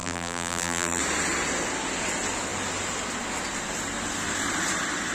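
Steady city street traffic noise, an even rumble and hiss of passing vehicles.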